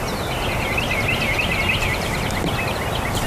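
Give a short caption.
Small birds twittering in quick, repeated chirps over a steady outdoor background hiss.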